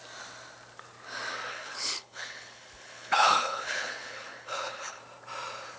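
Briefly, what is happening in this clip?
A man's stifled breathing: a series of short, muffled bursts of breath.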